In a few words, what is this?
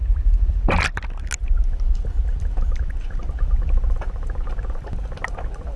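splash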